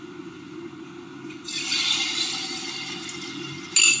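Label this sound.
egg cooking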